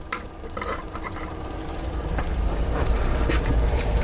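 Small clicks and clatter of tools and parts being handled on a workbench, a few sharp knocks at the start and lighter ticks after, over a low rumble that grows toward the end.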